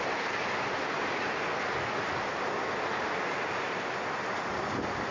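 Steady, even rush of distant jet engine noise from an Airbus A350-900's Rolls-Royce Trent XWB engines on final approach to land. Two faint low thumps come near the end.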